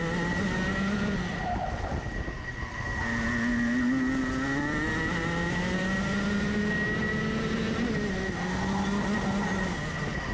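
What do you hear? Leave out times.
Racing kart engine on a lap, revving up on the straights and dropping off into the corners again and again, heard from on board with wind rumbling on the microphone. A steady high whine runs alongside the engine.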